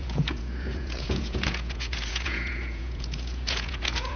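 Bible pages being leafed through to find a passage: soft paper rustling with scattered sharper crinkles, most of them about four seconds in.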